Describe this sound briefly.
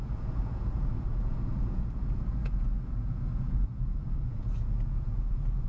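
Car cabin noise while driving: a steady, loud low rumble of engine and tyres heard from inside the car, with a few faint ticks.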